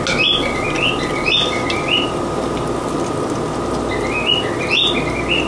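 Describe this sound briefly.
Steady hiss and faint hum of camera-microphone static.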